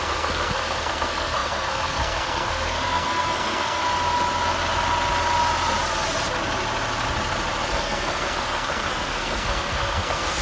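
Pacer diesel multiple unit moving slowly past, its underfloor diesel engines running with a steady low throb. A thin high whine is held for a few seconds midway, and a loud hiss of air comes near the end.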